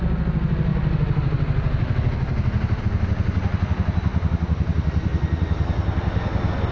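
Tandem-rotor helicopter passing overhead, its rotor blades beating in a rapid, even chop over a deep drone.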